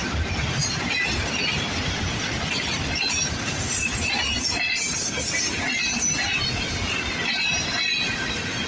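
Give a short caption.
Freight train of autorack cars rolling steadily past: a continuous rumble of steel wheels on rail, with scattered short high-pitched squeals and squeaks from the wheels throughout.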